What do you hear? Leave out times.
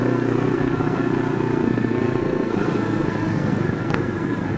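CFMoto 400NK motorcycle's parallel-twin engine running on the move.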